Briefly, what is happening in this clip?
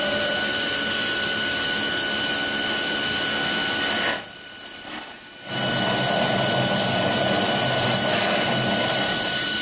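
CNC gantry plate-drilling machine running, its spindle drilling steel plate with a steady loud machine whine and hiss.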